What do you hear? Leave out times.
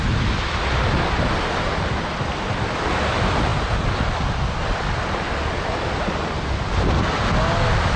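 Wind buffeting the microphone in gusts over a steady wash of small waves on a sandy shore.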